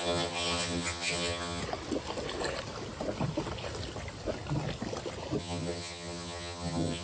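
Water lapping softly and irregularly against a plastic kayak hull, with a single sharp click about a second in.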